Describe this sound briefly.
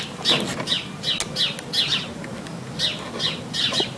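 Small birds chirping.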